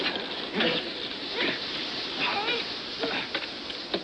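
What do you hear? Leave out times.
Action-film soundtrack.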